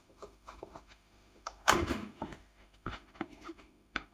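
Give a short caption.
Hard plastic scooter cooling-shroud parts being handled: scattered knocks, clicks and rubbing as the pieces are turned over and set against a metal workbench.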